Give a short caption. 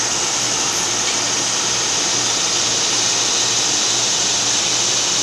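Steady high-pitched drone of a summer insect chorus, even and unbroken.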